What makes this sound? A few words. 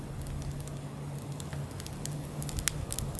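wood fire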